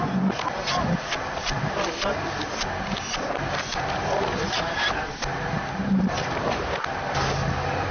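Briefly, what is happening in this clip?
Repeated chops and scrapes of a large knife cutting into the husk of a young green coconut held on a wooden chopping block.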